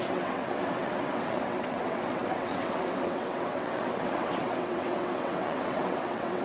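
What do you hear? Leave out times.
Red Disneyland Mark VII monorail train passing close by on its elevated beam: a steady rushing noise with a held high whine and a lower hum from its electric drive.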